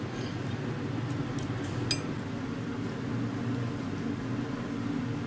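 Knife and fork clinking and scraping on a ceramic plate while cutting a cooked steak, a few light clinks over a steady low room hum.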